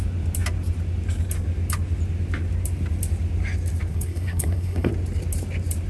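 Cattle eating grain: irregular sharp crunches and clicks, several a second, over a steady low hum.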